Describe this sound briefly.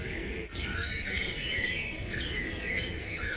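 Several small birds chirping and singing, with a recurring high dotted trill.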